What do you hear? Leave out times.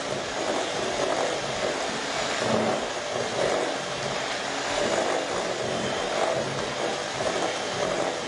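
Electric hand mixer running steadily, its twin wire beaters working a thick creamed butter-and-sugar mixture with an egg in a stainless steel bowl.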